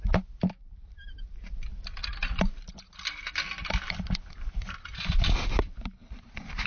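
Metal zipline trolley, carabiners and lanyard hardware clinking and knocking as they are handled, several sharp knocks in a row, with rubbing and brushing noise close to the microphone.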